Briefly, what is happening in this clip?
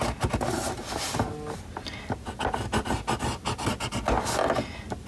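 Paper being scored on a grooved plastic scoring board: a run of light scratching and rubbing strokes as the tool is drawn along the grooves.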